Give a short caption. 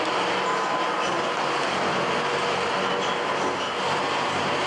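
Bakery oven running: a steady, loud rushing noise with a faint hum.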